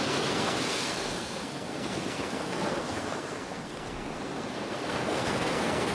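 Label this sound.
sea waves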